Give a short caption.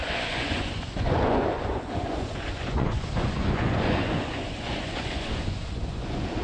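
Wind buffeting the microphone of a skier's camera while skiing downhill, a steady low rumble.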